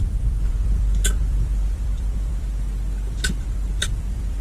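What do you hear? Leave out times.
Scattered sharp clicks and taps from hands signing and handling sheets of paper close to the microphone, over a steady low rumble in a car cabin.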